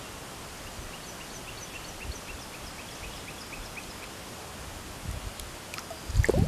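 A small bird calling a fast, even run of short high chirps, about five a second, for some three seconds over faint outdoor background. Near the end come a few loud knocks and rustles of handling close to the microphone.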